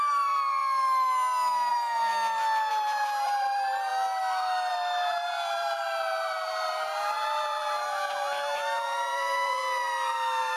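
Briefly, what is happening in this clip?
Several fire-department emergency-vehicle sirens wailing at once, their pitches sweeping up and down out of step with one another.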